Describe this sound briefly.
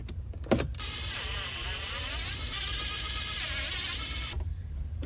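A cordless drill-driver backs out the 7 mm screws that hold a radio module.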